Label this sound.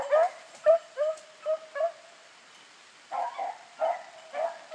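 beagle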